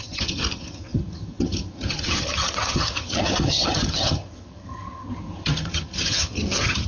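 Fingers pressing salted lemon quarters down into a plastic tub: faint, irregular squishing and crackling with scattered small knocks. The lemons are being packed tight to squeeze out their juice for preserving.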